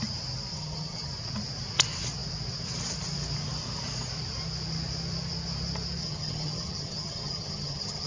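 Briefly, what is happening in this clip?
Steady high drone of insects in the forest.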